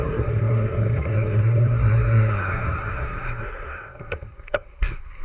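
Mountain bike's knobby tyre rolling over paving tiles, a steady rumble that fades as the bike coasts to a stop about three and a half seconds in. A few sharp knocks and clicks follow near the end.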